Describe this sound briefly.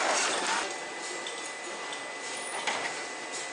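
Packing-line machinery clattering.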